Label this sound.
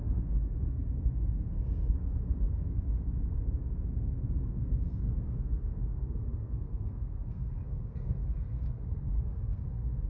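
car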